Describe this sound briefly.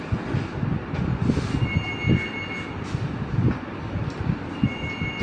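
Handling noise from hands working at a wooden balance case: rustling and light knocks.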